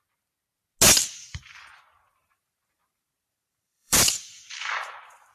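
Two rifle shots about three seconds apart, each a sharp crack with a short fading echo. A faint thump follows about half a second after the first shot.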